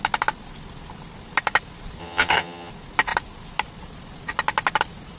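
A half-inch carving gouge pushed by hand through wood, snipping off chips with short crisp clicks that come singly and in quick little runs; the loudest is about two seconds in.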